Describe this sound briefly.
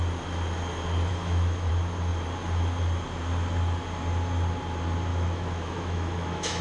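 Steady low mechanical hum with faint, steady high-pitched whines over it, from refrigerated freezer display cabinets running.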